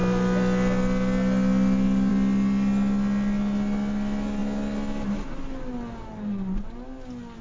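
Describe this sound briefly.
Rally car engine at full throttle heard from inside the cabin, the revs held high and climbing slowly along the straights.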